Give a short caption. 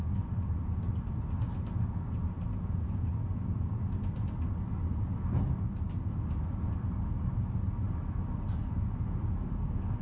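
VIRM double-deck electric train running along the line, heard from the cab as a steady low rumble with occasional clicks.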